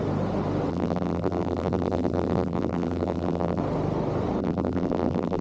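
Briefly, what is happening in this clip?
Fire department helicopter's rotor and turbine engines running in a steady, continuous drone as it flies past.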